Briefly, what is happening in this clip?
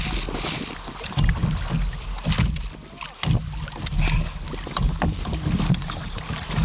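Water splashing and sloshing against a kayak on a choppy sea, with wind rumbling on the microphone.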